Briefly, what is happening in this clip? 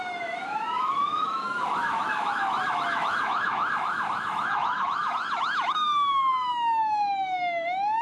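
Fire truck sirens.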